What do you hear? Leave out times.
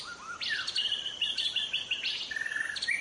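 White-rumped shama of the Medan (Sumatran) type singing: varied whistled phrases with rising and falling glides.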